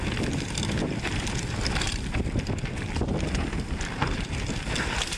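Wind buffeting the microphone of a mountain bike racing down a rough downhill trail, with a steady rumble and scattered rattles and knocks from the bike over the ground. It cuts off suddenly near the end.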